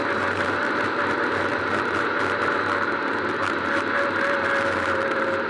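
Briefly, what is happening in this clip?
Ford Puma Cup race car's four-cylinder engine pulling hard at high revs, heard from inside the stripped, roll-caged cabin.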